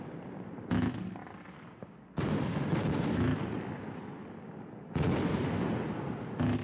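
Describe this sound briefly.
Funke Fermata 100A 100-shot fireworks compound cake firing volleys of shells that burst in the air.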